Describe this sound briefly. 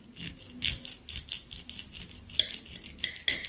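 Table knife and fork cutting through a grilled eggplant roll on a ceramic plate.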